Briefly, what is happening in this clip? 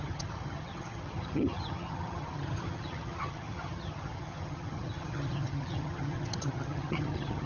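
Two dogs, one a Siberian husky, play-wrestling.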